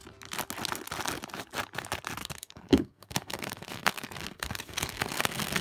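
Clear plastic packaging bag crinkling and crackling as hands work a squishy toy out of it, with one sharper crack about halfway through.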